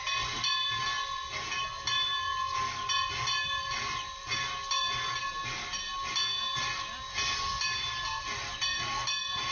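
Steam locomotive standing with steam up, hissing steadily with a high ringing tone under it and a regular beat about every two-thirds of a second.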